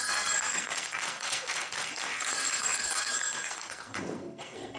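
Audience applause, dense clapping that dies away near the end, with a telephone bell ringing through it in two bursts of about a second each.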